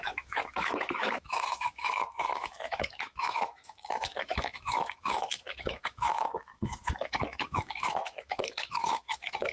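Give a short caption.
Small dog chewing and crunching a whole raw cucumber, a rapid run of crisp bites with short pauses now and then.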